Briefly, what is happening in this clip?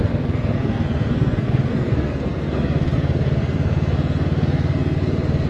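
Honda CB500X motorcycle's parallel-twin engine running steadily on the move.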